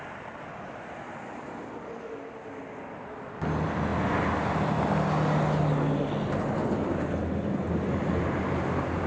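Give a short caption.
Road traffic: cars and trucks running and passing, a steady engine hum with tyre noise.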